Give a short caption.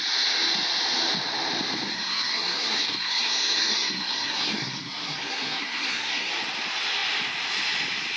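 Airbus A320neo taking off, its two Pratt & Whitney PW1127G geared turbofans at takeoff power: a steady jet roar with a faint high whine, slowly fading as the aircraft rolls away down the runway and climbs out.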